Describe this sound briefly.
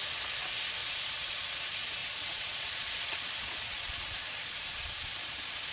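Diced tomatoes and peppers sizzling in a wide flat iron pan, stirred with a wooden spatula that scrapes and knocks against the pan.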